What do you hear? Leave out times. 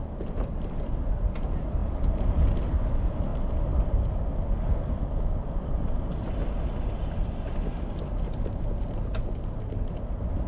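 Riding noise of a bicycle on a paved trail: wind buffeting the microphone with a low rumble, over a steady hum of tyres rolling on asphalt and a few faint ticks.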